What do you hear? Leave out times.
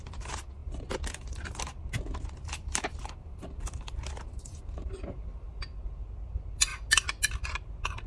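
Kitchen work sounds: scattered light knocks, clicks and rustling.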